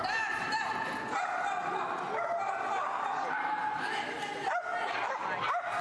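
A small dog barking and yipping over and over as it runs the agility course, the calls coming about twice a second, with a person's voice mixed in.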